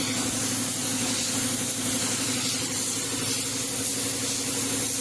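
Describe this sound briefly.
Gravity-feed spray gun hissing as it sprays clear top coat onto a car bumper, over a steady mechanical hum.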